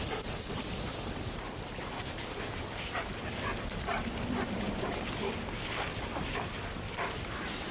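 Gray wolf making short, irregular calls, one after another, over a steady background hiss.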